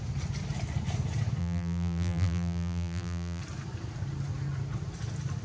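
A small engine running steadily at idle, a low hum, with scattered faint clicks over it.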